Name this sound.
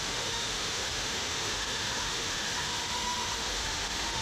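water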